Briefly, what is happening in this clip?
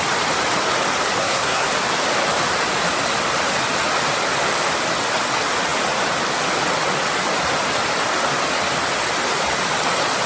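River rapids: water rushing steadily over rocks in a shallow riffle.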